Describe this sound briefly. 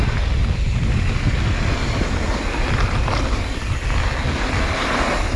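Steady loud rush of wind buffeting the microphone of a camera carried on a mountain bike moving at speed down a flow trail.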